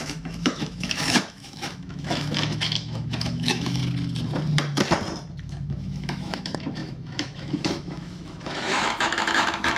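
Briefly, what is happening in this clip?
A cardboard toy box being scraped, pried at and torn open by hand.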